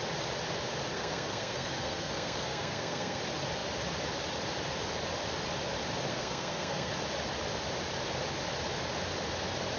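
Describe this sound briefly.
Steady rush of river water pouring over a low-head dam and churning in the boil below it.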